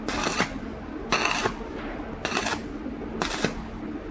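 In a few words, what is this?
scraping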